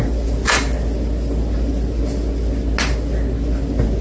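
Two sharp clicks a little over two seconds apart, the first the louder: small hard craft pieces, beads or the glue bottle, tapping on the tabletop as beads are pressed into glue.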